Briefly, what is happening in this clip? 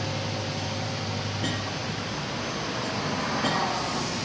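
Road traffic: vehicle engines running and passing.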